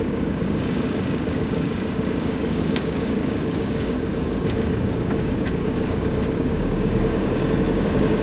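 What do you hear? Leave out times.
Steady engine drone and road noise heard from inside the cab of a Nissan Navara Outlaw crew-cab pickup driving on a snowy street.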